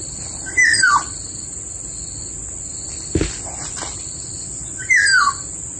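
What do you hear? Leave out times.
Black-naped oriole calls.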